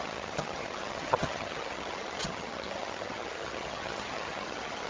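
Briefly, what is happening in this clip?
A clear, stony river running steadily, a continuous rush of water over rocks, the river up after overnight rain. A few short sharp clicks.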